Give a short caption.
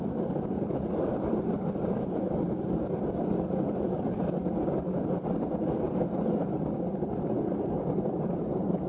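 Steady mechanical drone with a low hum, heard from inside a car's cabin, unbroken and even throughout.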